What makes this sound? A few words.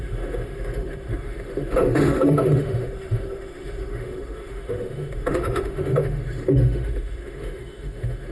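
water on hull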